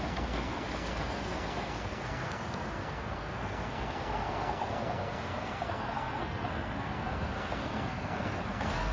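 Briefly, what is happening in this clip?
Street traffic, with a heavy vehicle passing.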